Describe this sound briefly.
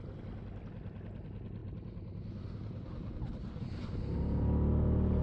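Small outboard motor of a Solo Skiff running steadily at cruising speed.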